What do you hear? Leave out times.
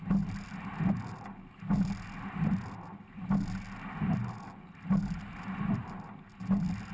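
Quadruple sculling boat rowed at a steady rating.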